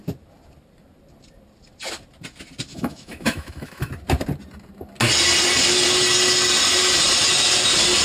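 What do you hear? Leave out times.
Cordless drill-driver running in short bursts, driving screws into a wooden ledger board.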